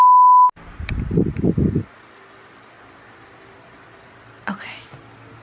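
A steady high beep tone, a single edited-in bleep, lasting about a second. Then a short stretch of low, muffled voice and faint room tone.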